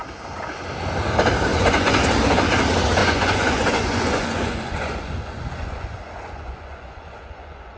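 JR West 521-series electric multiple unit passing at speed, its wheels clattering over the rail joints. The sound swells about half a second in, is loudest for a few seconds as the cars go by, then fades as the train runs off.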